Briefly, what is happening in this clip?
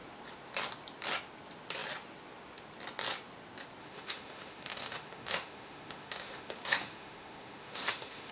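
Sandpaper rubbing against a small 3D-printed plastic symbol in short, irregular scratchy strokes, faint. The outside of the piece is being sanded down so it fits more loosely into the ring.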